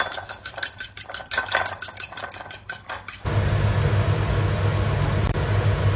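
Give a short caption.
Eggs being beaten in a bowl: a quick, even run of clicks of a utensil against the bowl.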